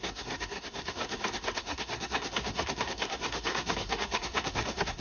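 Rubber balloon rubbed rapidly back and forth on a person's hair, a fast even rasping rhythm of about nine strokes a second that stops just before the end: the balloon being charged with static electricity by friction.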